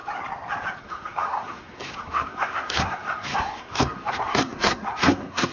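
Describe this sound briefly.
Cordless Makita driver driving screws into pine boards, running in short uneven spurts with the screw grinding into the wood and sharp knocks and clicks scattered through.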